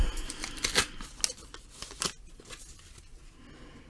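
A trading-card pack wrapper being torn open by hand: crackly tearing and crinkling, busiest in the first two seconds, then a few fainter crackles.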